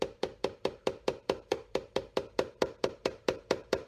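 Small hammer tapping a half-inch 18-gauge nail into the rubber top lift of a shoe heel, with quick, even light strikes at about five or six a second.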